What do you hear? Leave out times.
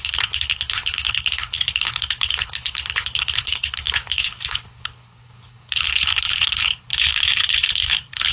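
Typing on a Qwertykeys Neo65 mechanical keyboard in gasket mount, with long-pole linear Neo switches (PC top, nylon bottom) and GMK keycaps: a steady run of keystroke clicks, soft and muted.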